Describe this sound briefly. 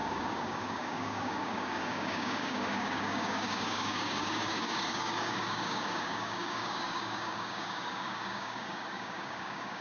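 Alstom Citadis low-floor tram passing: its electric traction drive whines steadily near one pitch, shifting slightly, over the rumble of steel wheels on rails.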